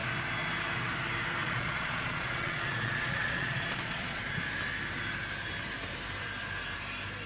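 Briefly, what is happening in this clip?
Kato N-scale VT 18.16 model train running along the track: a steady whir of its small motor and wheels on the rails.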